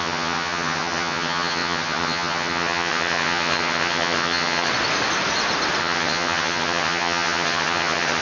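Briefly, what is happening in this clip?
Beef burger patties sizzling in a pan over an open wood fire.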